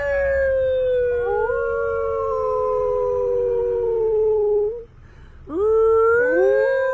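A woman and her wolf-like pet dog howling together inside a car. Two long howls, each rising and then slowly falling, with a second voice joining partway through each one and a short break about four and a half seconds in.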